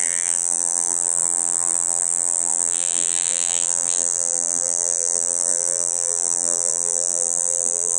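Cicadas droning in a steady, high-pitched chorus, with two brief dropouts, one just after the start and one near the end.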